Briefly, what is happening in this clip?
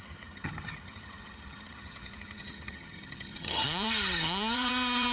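Small top-handle chainsaw idling.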